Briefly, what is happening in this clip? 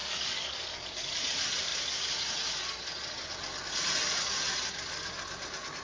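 Foley Belsaw circular sawmill blade cutting through a big dried oak log, powered by a Ford 4000 tractor engine running under load.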